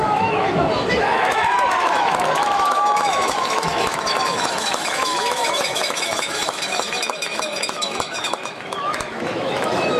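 Crowd and players cheering and yelling, with many voices rising and falling at once and scattered clapping. The shouting is strongest in the first few seconds.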